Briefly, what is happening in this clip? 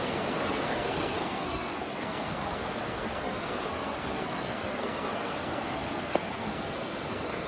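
Park fountain's many water jets spraying and splashing into a wide pool: a loud, steady rush of falling water.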